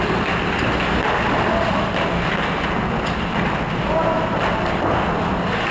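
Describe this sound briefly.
Ice hockey play in a rink.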